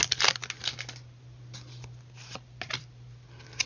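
Foil Pokémon booster pack wrapper crinkling and tearing as it is opened and the cards are slid out, busiest in the first second, then a few faint clicks of cards being handled.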